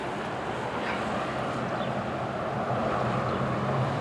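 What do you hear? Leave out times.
Steady low rumble of distant motor vehicles, slowly growing louder.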